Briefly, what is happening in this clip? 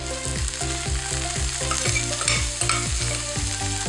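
Boiled moong dal sizzling as it fries in hot spiced oil in a pan.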